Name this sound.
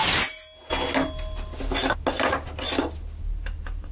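circular saw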